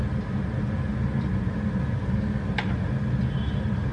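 Steady low background hum, with one faint click a little under three seconds in.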